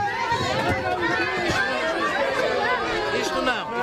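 Several people talking at once, their voices overlapping into a steady chatter with no single speaker standing out.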